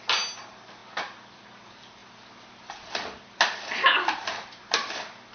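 Kitchen clatter: a string of irregular clinks and knocks of dishes and utensils being handled on a countertop, with a lull of about a second and a half roughly one and a half seconds in.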